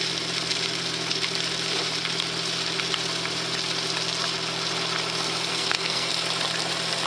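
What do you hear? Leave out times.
Tractor engine running steadily as its hydraulic vineyard sweep heads spin through the dirt along the row, with a steady hiss over the engine note.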